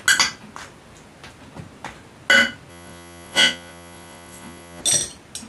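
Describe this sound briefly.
A metal spoon clinking and tapping against a dish and a plastic yogurt cup while spooning out yogurt. The clinks are single and irregular.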